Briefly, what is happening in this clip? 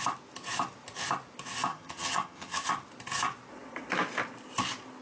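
Kitchen knife chopping vegetables, among them a leek, on a wooden cutting board.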